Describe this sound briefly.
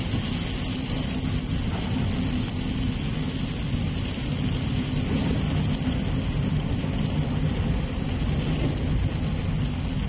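Heavy rain on a moving car and its tyres on the wet road, heard from inside the cabin: a steady noise over a low rumble.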